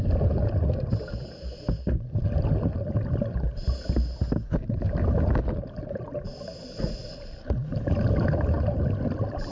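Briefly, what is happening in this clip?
Scuba diver breathing through a regulator underwater.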